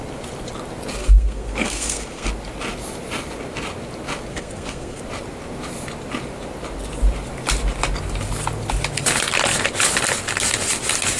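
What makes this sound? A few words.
food pouch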